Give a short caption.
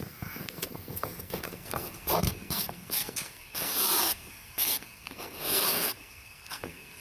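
Handling noise: scattered light clicks and rustling, with a few short hissing rubs, as the phone and the gas burner assembly in its cardboard box are moved about.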